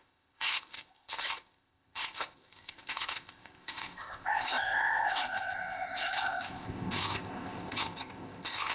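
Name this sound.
hoe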